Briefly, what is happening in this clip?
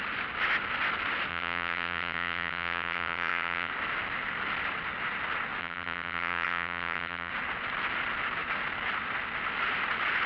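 Steady rushing road and wind noise of a vehicle travelling along a road, with no clear engine note and no sudden events.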